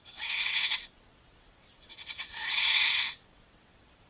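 Doe goat in labour bleating twice: a short call, then a longer, louder one about two seconds in.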